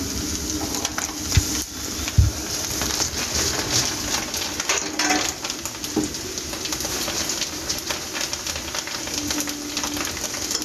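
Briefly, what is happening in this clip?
Small dried papads frying in hot oil in a karahi: a steady sizzle full of small crackling pops.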